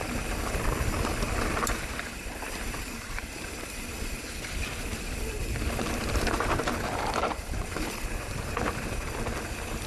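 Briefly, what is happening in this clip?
Mountain bike descending dry dirt singletrack: tyres rolling and crunching over the trail, wind rushing on the microphone as a low rumble, and scattered sharp clicks and rattles from the bike over bumps.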